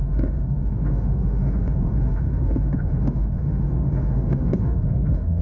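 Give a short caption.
Steady wind rumble on the camera microphone of a moving bicycle, mixed with road noise.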